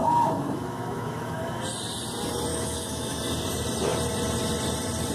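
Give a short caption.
Syil C6-B mini CNC lathe running.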